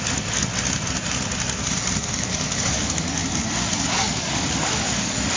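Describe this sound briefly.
Race-prepared Chevrolet Corvette C6's V8 idling loudly at the exhaust.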